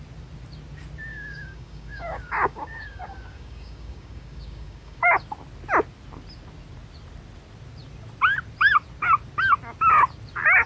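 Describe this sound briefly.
A litter of young puppies whimpering and squeaking in their den.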